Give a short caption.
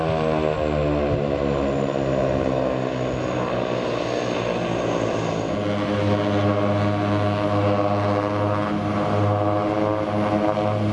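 de Havilland Canada DHC-6 Twin Otter's twin turboprop engines and propellers running as the aircraft taxis.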